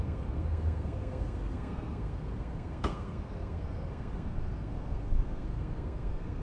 ratingen, kirche peter + paul, dicke märch - ratingen, kirche peter + paul, turmatmo
atmo aufgenommen im kirchturm, mittags
soundmap nrw:
social ambiences/ listen to the people - in & outdoor nearfield recordings